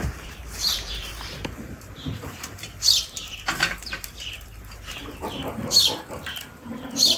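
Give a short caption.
Small birds chirping in short high calls.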